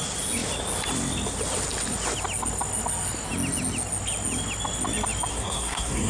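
Mother hen giving low clucks about once a second, while her chicks peep in short quick runs.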